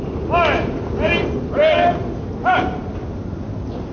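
Shouted military drill commands carrying across the parade field from troops in formation: four drawn-out calls in quick succession, the third the loudest, over a steady outdoor background hum.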